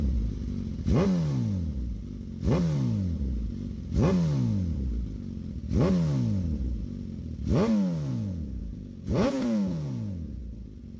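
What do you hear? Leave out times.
2018 Suzuki GSX-S1000F's inline-four engine through a full-system Hindle exhaust with megaphone muffler, revved in about eleven quick throttle blips, each rising sharply and falling back.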